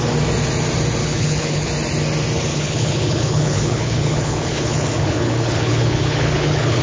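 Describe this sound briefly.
Freight hopper cars rolling past with a steady rumble and regular wheel clicks over the rail joints.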